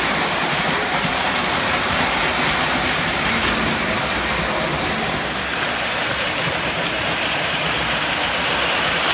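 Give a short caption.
O gauge model freight train running on three-rail tubular track, its wheels and motor making a steady rolling rattle as the cars pass.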